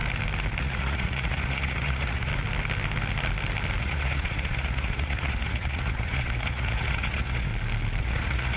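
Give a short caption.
Single-cylinder four-stroke Briggs & Stratton Animal kart engine running hard at racing speed, heard on board the kart.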